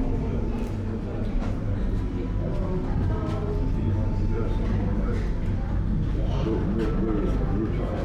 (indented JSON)
{
  "title": "Eufrazijeva ulica, Poreč, Croatia - quiet street shop",
  "date": "2013-07-20 12:12:00",
  "description": "sounds of old clock and wooden furniture, making streets hum softer",
  "latitude": "45.23",
  "longitude": "13.59",
  "altitude": "3",
  "timezone": "Europe/Zagreb"
}